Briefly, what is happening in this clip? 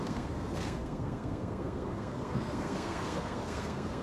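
Ocean surf washing and breaking around the shallows.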